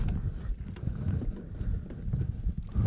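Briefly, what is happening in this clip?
Mountain bike riding down a rough trail: wind buffeting the microphone over the rumble and rattle of the bike, with scattered sharp clacks.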